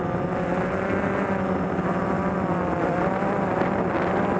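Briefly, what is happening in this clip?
Small multirotor drone's electric motors and propellers humming steadily, heard from on board the aircraft. The pitch wavers as it manoeuvres.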